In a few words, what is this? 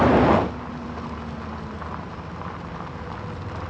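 car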